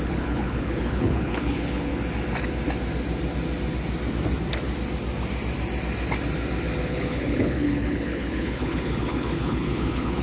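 DHBT40 concrete pump running steadily under load as it pushes concrete through the pipeline: an even, low mechanical drone, with a few scattered sharp knocks.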